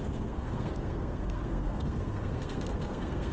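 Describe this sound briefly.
Electric bicycle rolling along a rough towpath: steady tyre rumble with frequent small rattles and clicks from the bike and its wicker basket.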